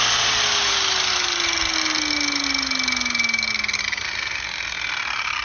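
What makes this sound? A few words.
angle grinder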